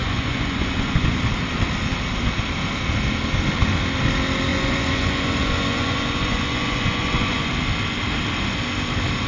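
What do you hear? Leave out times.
Car driving along a highway: a steady rumble of engine and road noise, with a few faint tones that slowly shift in pitch.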